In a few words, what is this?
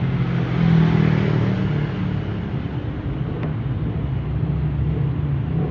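rumble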